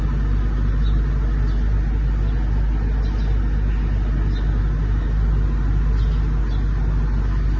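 Parked Mercedes-Benz sedan's engine idling steadily: an even low rumble.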